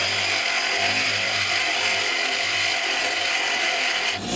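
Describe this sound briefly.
A 1/3 hp bench grinder with a 60-grit diamond wheel grinding a steel plate held hard against the wheel: a steady hissing grind over the motor's running hum.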